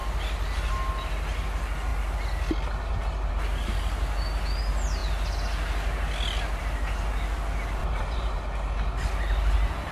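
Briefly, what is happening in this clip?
CRRC CDD6A1 diesel-electric locomotive running at low speed as it approaches, a steady low engine rumble. Birds chirp briefly over it a few times.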